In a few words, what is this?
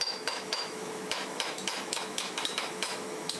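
hammer on anvil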